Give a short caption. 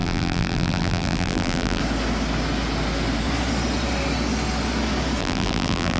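Laverda AL Quattro Evo combine harvester at work cutting wheat, its diesel engine and threshing gear running steadily.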